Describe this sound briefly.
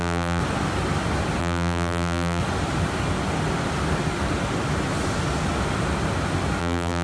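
Mesh-type veneer dryer running: a steady, even machine drone with no rhythm and no change.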